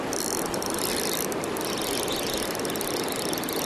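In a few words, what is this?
fishing reel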